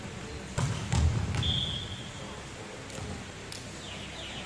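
Volleyball being played: a quick run of sharp smacks as the ball is struck by players' arms and hands about a second in, followed by a brief sneaker squeak on the wooden floor, with a few fainter knocks later. The hits ring out in the large hall.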